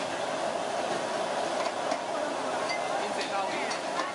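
Busy night-market stall ambience: a steady wash of indistinct chatter and general noise over a faint steady hum, with a few light clicks and knocks from handling at the counter.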